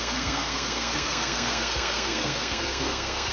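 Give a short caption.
Potato wedges frying in hot oil in a deep fryer: a steady sizzle.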